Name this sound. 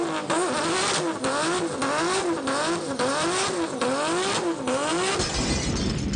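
car engine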